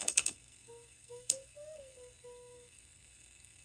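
A quick run of light clicks or taps, then a woman softly humming a few notes that rise and fall, with one more click partway through.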